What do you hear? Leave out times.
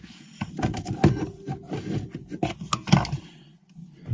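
Food packets and a plastic tub being taken out of a fridge: plastic packaging crinkling and rustling, with irregular knocks and clatters against the shelves.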